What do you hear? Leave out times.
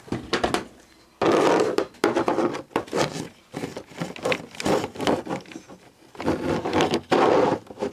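Close handling noise.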